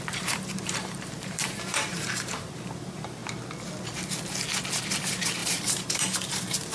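Screwdriver work on a motorcycle's carburettor-top screws: a few scattered small metallic clicks and taps, the clearest about one and a half seconds in and again near the end, over a faint steady low hum.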